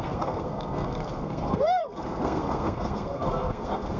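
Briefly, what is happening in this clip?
Wind rushing over the microphone and the roller coaster train running along its steel track at speed, a loud continuous rumble.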